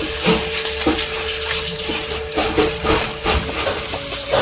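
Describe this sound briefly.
Spatula stirring and scraping a thick spice paste around a non-stick wok: a scatter of soft scrapes and taps, over a faint steady hum.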